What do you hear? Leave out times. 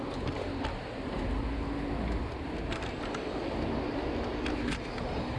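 Busy city street traffic heard close up from a bicycle: car and truck engines running around the rider, under a steady low rumble. A few sharp clicks or knocks stand out, the bike itself rattling.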